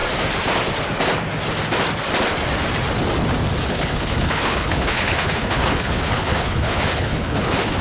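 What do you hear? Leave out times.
Loud, continuous gunfire.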